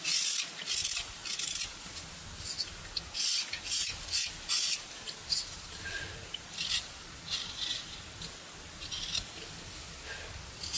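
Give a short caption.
Mora 122 carving knife slicing thin shavings from a basswood blank.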